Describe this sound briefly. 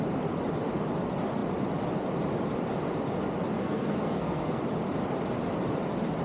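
Mountain creek rushing over rocks in white-water cascades, a steady, unbroken rush of water.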